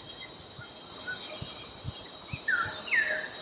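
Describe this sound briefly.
Forest birds and insects: a steady high-pitched insect drone.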